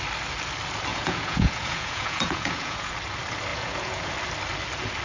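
Floured fish frying in hot oil in a pan, a steady sizzle. A slotted metal spatula clicks lightly against the pan a few times, about a second in and again around two and a half seconds in, with a low thump between.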